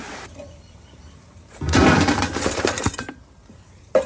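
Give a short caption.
Cooked crabs and a metal spatula clattering against a metal wok and serving platter as they are stirred and tipped out.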